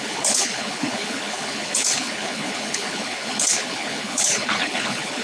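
A few isolated computer keyboard and mouse clicks, about a second or so apart, over faint room hiss.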